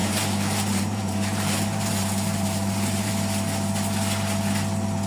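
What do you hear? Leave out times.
Brandt top-loading washing machine with water running into the soapy drum over a steady mechanical hum.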